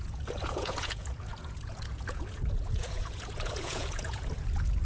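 A hooked mud carp splashing at the water's surface as it is drawn into a landing net, in bouts about a second in and again around three to four seconds in, over a steady low rumble.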